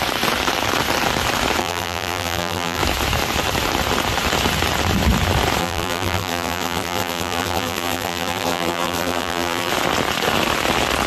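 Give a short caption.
Steady rain falling on a muddy yard and garden plants, with water pouring off a roof edge.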